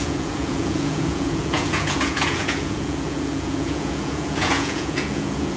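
Cement mortar being scraped and spread across a concrete floor: short scratchy scrapes, a cluster about one and a half seconds in and another near the end, over a steady low hum.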